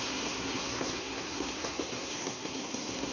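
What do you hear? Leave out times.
KTM 380 SX single-cylinder two-stroke engine running hard on a rear-wheel dyno, its pitch rising and falling as it is revved.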